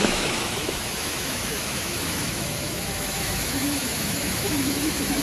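Steady rushing noise of the Manai Falls waterfall pouring into the gorge's river.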